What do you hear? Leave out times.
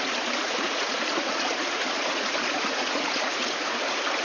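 River water flowing steadily, faint.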